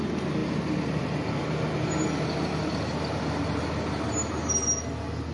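Blue Bird school bus diesel engine running with a steady low drone. A brief high squeal comes about four seconds in.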